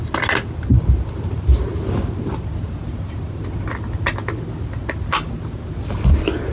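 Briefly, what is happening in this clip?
Scattered small clicks and taps of hands working on a small toy.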